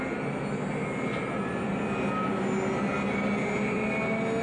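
Ultimate Bee CNC router running with its spindle spinning, not yet cutting the aluminum: a steady hiss with faint tones that creeps slightly louder.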